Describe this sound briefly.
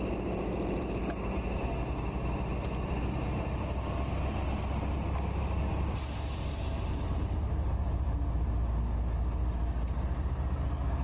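Diesel-electric freight locomotives running past at close range, a loud, steady, deep engine drone.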